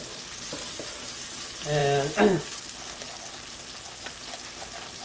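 Steady sizzling of food frying. A sharp click at the very start as a ceramic lid is set on a jar, and a short vocal sound about two seconds in.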